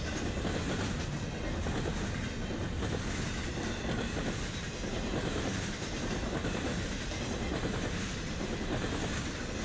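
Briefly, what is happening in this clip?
Steady loud rolling rumble of a CPKC double-stack intermodal freight train's well cars passing, with the wheels clicking over the rail joints.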